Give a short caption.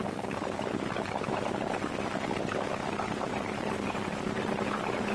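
Helicopter heard from inside its open cabin in flight: a steady rotor and engine hum under a constant rushing hiss of wind buffeting the microphone.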